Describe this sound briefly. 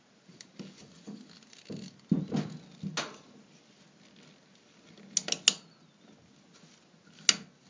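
Colt Trooper .22LR revolver's action worked by hand.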